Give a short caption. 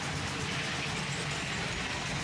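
Motorized LEGO train running on plastic LEGO track: a steady clattering hiss of many small clicks from the wheels on the rails, swelling a few times as the train passes closer.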